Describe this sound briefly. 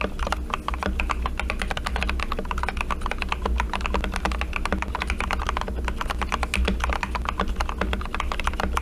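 Steady, continuous typing on a RK68 Plus mechanical keyboard fitted with lubed Gateron Yellow linear switches, XDA-profile keycaps and foam-dampened case: a rapid stream of muted keystroke clicks.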